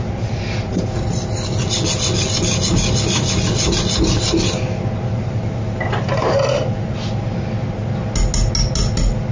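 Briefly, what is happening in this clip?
Wire whisk beating thick chocolate cake batter in a glass bowl.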